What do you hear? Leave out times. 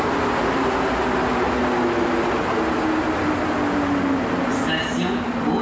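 Montreal Metro Azur (MPM-10) rubber-tyred metro train running between stations, heard from inside the car: a steady running noise with a whine from the traction drive. The whine's pitch holds steady.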